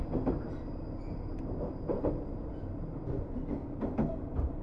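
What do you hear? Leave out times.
KiHa 110 series diesel railcar running, heard from inside the car: a steady diesel engine hum under rolling noise.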